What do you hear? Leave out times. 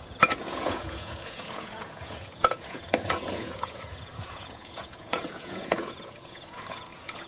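Food sizzling in a pot while a utensil stirs and scrapes it, with scattered clinks.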